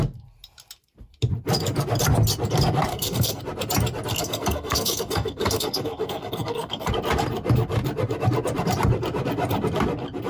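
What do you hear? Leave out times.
Repeated hand rubbing and scraping strokes as vibration-damping sheet is worked onto a car's rear fender panel.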